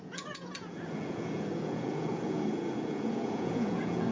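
Ratchet clicking in quick, even strokes as a threaded bolt is turned into the end of a truck trunnion shaft, stopping about a second in. A steady background rumble follows.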